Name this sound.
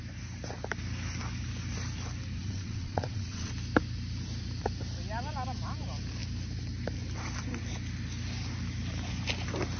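wind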